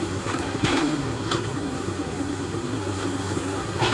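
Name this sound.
toy excavator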